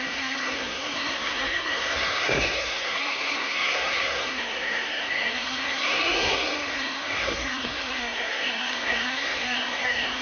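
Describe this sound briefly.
Electric hand mixer with dough hooks kneading bread dough: a steady motor whine whose pitch wavers and rises briefly a few times, with a few short knocks.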